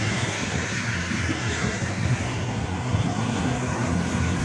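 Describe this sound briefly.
Road traffic from cars passing on a main road.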